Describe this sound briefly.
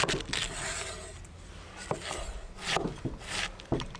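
Cleaver chopping through a red cabbage and striking a wooden cutting board.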